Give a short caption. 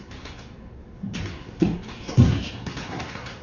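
A cat and a dog leaping and landing on a bare hardwood floor while chasing a laser dot: about six dull thumps of paws landing, with claws clicking and scrabbling on the boards between them.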